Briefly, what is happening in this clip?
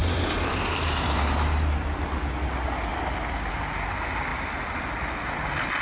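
Road traffic.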